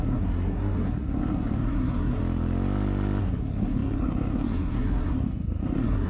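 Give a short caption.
ATV engine running under way, its note rising and falling as the throttle is worked.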